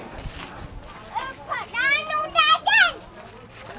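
A young child's high-pitched voice calling out in several short wavering cries, starting about one and a half seconds in and ending near three seconds, over low street background noise.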